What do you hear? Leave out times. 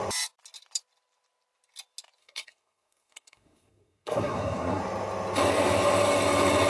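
Horizontal metal-cutting bandsaw running, its blade cutting slots into steel flat bar.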